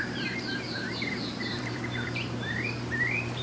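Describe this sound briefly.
Small birds chirping and twittering again and again, over a steady low hum.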